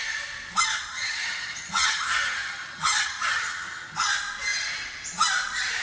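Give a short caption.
Wood rail calling.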